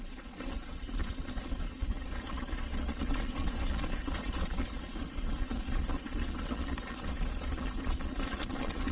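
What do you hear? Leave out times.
Mountain bike rolling fast down a rough dirt trail: steady wind and tyre rumble on the rider's camera, with constant rattles and knocks from the bike over bumps.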